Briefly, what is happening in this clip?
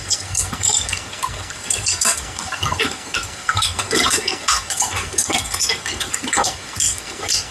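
People eating a meal from plates on a bamboo floor: irregular small clinks and taps of plates and utensils, mixed with eating noises.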